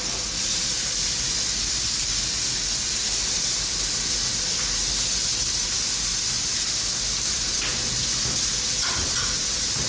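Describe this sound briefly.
Rice being washed by hand in a metal pan under a running kitchen tap: a steady watery hiss with a few light clicks as the hands work the grains against the pan.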